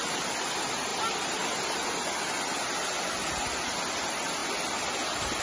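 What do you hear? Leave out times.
Waterfall cascading down sloping rock slabs into a shallow pool, with water running over boulders: a steady, even rush of water.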